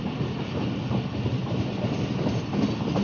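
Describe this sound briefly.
Pakistan Railways passenger coaches rolling past close by, their wheels clicking over the rail joints in a continuous clickety-clack.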